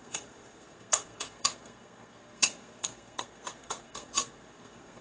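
A utensil clicking and tapping against a bowl or plate as tuna salad is scooped out and served: about a dozen short, irregular clinks.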